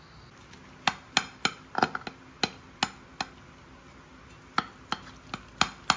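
Metal knife and fork clinking and tapping against a glass baking dish while cutting into baked pasta. The strikes are sharp and irregular, two or three a second, with a short pause about halfway.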